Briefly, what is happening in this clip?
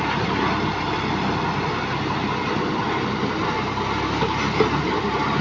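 Piling rig's engine running steadily, with a few sharp knocks scattered through.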